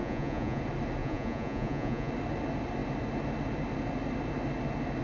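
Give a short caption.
Steady hum of a car's engine idling, heard from inside the stopped car's cabin, with no distinct events.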